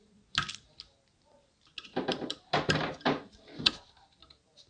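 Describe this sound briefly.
Hand tools and small metal parts being handled: scattered clicks, taps and light scraping, with longer runs of rapid clicking and a few sharper knocks.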